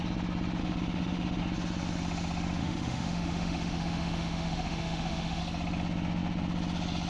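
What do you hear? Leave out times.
A stationary diesel engine running steadily, driving a large circular sawmill blade that rips lengthwise through a kantil-wood log. The blade's cutting hiss swells and fades several times as the log is pushed through the saw.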